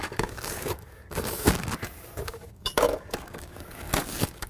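Crinkling plastic and sharp clicks as a new white plastic dryer vent hood and its wrapping are handled, in irregular bursts.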